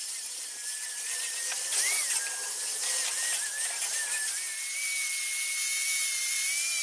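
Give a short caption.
Corded angle grinder with an abrasive disc grinding rust off a steel plant stand: a steady high motor whine over gritty grinding noise.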